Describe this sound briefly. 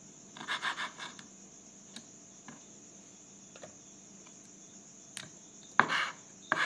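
Knife cutting and scraping raw liver on a cutting board: a few short bursts of scraping and tapping.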